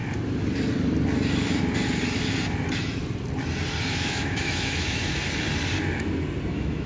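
Dekton DK3001 pressure washer spraying water through a gun fitted with a foam bottle onto a motorbike: a loud hiss in several stretches with short breaks, stopping about six seconds in. A steady low rumble runs beneath it.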